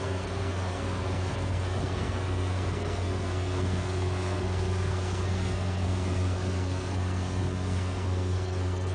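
A yacht's engine drones steadily as the boat cruises, a constant low hum, with water rushing past the hull and churning in the wake.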